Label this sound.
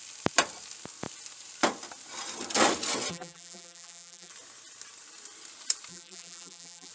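frying pan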